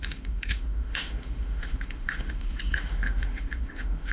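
Soft, irregular clicks and scrapes of a small screwdriver turning a hex screw in a plastic phone-mount part, several ticks a second.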